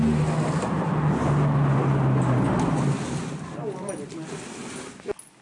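A car passing by: a low engine hum and a rush of tyre noise that swell to their loudest about one and a half seconds in, then fade away.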